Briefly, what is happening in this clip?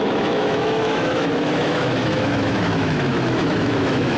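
A pack of dirt-track race cars running laps together. Several engines rise and fall in pitch as they accelerate and back off through the turns, loud and unbroken.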